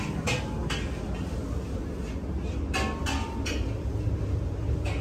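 Sharp clinks and clatter of crockery and cutlery, in two quick runs of about three just after the start and about three seconds in, and once more near the end, over a steady low background rumble.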